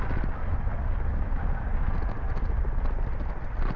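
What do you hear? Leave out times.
Rumble and rattle of a bicycle ridden over brick paving, with wind buffeting the microphone and a patter of small knocks.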